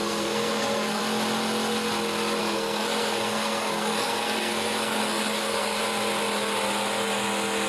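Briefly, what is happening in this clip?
Mud bog pickup truck's engine held at high, steady revs as it runs through the mud pit.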